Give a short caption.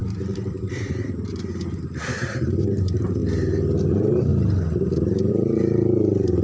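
Motorcycle engine climbing a hill.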